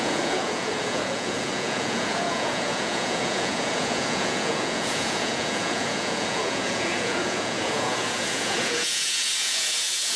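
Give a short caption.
Metropolitan Railway No. 1, an 0-4-4 steam tank engine, approaching with a steady rumble.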